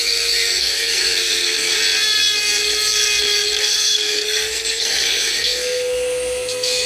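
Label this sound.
rotary tool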